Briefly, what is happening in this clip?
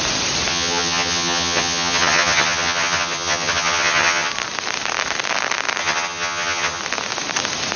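Rain falling steadily, with many single drops ticking sharply on nearby surfaces.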